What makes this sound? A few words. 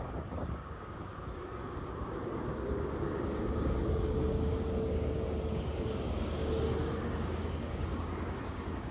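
diesel train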